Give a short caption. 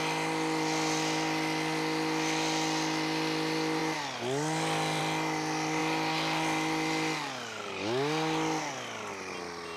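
Kawasaki TJ23V two-stroke petrol hedge trimmer running at high revs while cutting through weeds and vines. The engine drops briefly to idle several times as the throttle is let off and picks up again.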